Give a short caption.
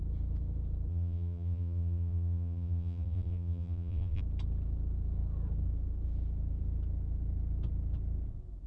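Car engine idling, heard from inside the cabin as a steady low rumble, with a few faint clicks.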